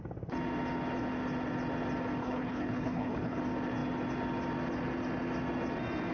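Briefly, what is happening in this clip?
Mi-8-family twin-turbine firefighting helicopter carrying a slung water bucket, flying overhead.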